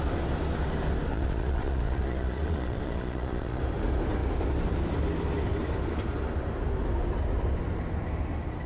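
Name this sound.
diesel locomotive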